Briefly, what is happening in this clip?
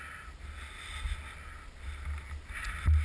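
Clusters of muffled thumps and crunches, likely a camera being carried through deep snow and knocking about, with a faint fluttering hiss between them.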